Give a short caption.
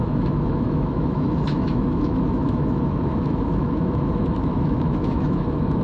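Steady cabin noise inside a jet airliner during its descent: the engines and rushing air make an even rumble, with a faint steady higher hum over it.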